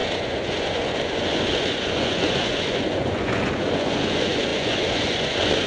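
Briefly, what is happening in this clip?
Steady rushing noise of wind over the microphone of a camera on a moving off-road vehicle, with the vehicle rolling along a dirt track underneath.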